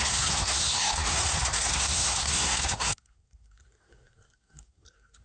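Power tool running hard on the ring-gear bolts of a car differential, a steady loud rattling din with brief squeaks, cutting off suddenly about two and a half seconds in. Faint clicks of the part being handled follow.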